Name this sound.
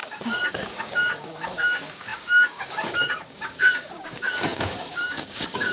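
poultry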